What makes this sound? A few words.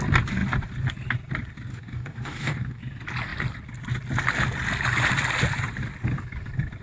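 water splashing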